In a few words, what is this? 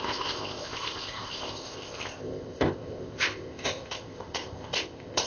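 spoon stirring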